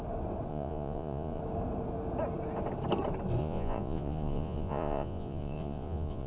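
Steady road and engine rumble heard inside a vehicle's cabin as it drives along a highway, with a faint tick about two and a half seconds in.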